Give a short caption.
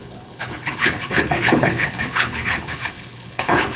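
Wooden spatula stirring and scraping fried rice around a frying pan on a gas burner, in irregular strokes with light taps against the pan, over a low sizzle of the rice frying.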